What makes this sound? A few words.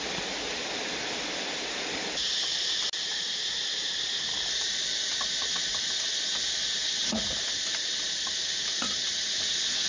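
stream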